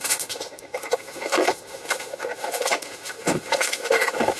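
Scattered light clicks and knocks of metal as the two halves of a Mercedes-Benz M119 V8 intake manifold are handled and pressed together by gloved hands, with louder knocks about one and a half seconds in and again near the end.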